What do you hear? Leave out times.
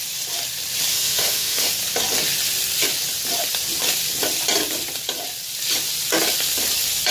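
Minced beef, red onion, garlic and chili sizzling in oil in a stainless steel frying pan, with a metal spoon scraping and clicking against the pan as it is stirred.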